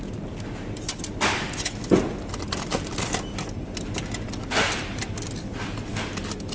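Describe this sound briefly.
Supermarket ambience: a steady low hum with scattered clicks, rattles and clatter of goods being handled.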